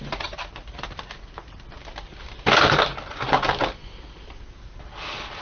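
Rigid clear plastic packaging tray of a trading-card box being handled and lifted out, giving a run of light clicks and crackles, with a louder crackling burst about two seconds in.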